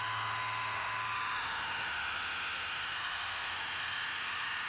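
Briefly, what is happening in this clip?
Vibrating-toothbrush motor with an off-centre spinning weight, buzzing steadily while it shakes the aluminium foil tray it is glued into.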